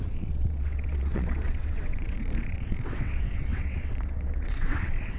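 Steady low rumble aboard a fishing boat: engine and wind noise, with faint voices in the background.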